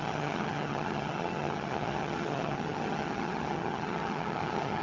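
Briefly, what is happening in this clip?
Jet aircraft engines running, a steady loud roar that holds level throughout with a faint whine above it.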